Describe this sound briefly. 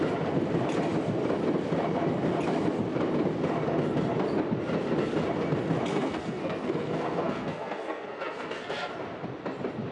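Sotetsu 20000 series electric train running past close by.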